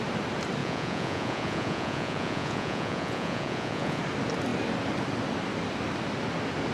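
River water rushing in a steady, unbroken wash of noise.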